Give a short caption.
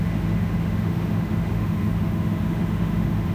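Helicopter in steady flight heard from inside the cabin: a constant low engine and rotor hum with a thin, steady high whine over it, unchanging throughout.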